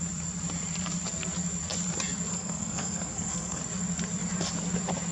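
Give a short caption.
Steady high-pitched insect drone, with a low steady hum beneath it and a few faint scattered clicks.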